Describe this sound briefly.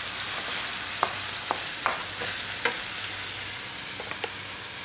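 Chicken pieces with diced onion and garlic sizzling steadily in oil in a wok, browning.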